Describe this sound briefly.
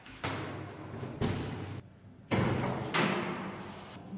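A series of heavy thuds and door bangs from an old apartment-block lift and stairwell doors, about seven in a row at irregular intervals, each echoing in the stairwell; the last one cuts off suddenly.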